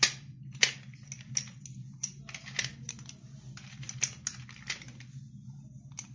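Slate pencil sticks clacking against each other and a metal plate as a hand rummages through the pile: irregular sharp clicks, the two loudest about half a second and half a second in, thinning out near the end. A steady low hum runs underneath.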